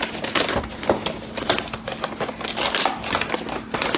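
Brown kraft-paper gift wrapping crinkling and tearing as it is pulled open by hand, in irregular sharp crackles.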